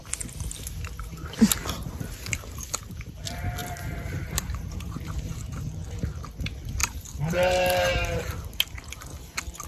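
A farm animal bleating twice, a shorter, fainter call about three and a half seconds in and a longer, louder one about seven and a half seconds in.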